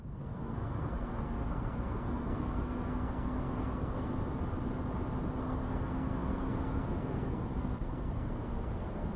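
Motorcycle riding at a steady cruising speed: wind rushing over a helmet-mounted microphone, with a steady engine note underneath.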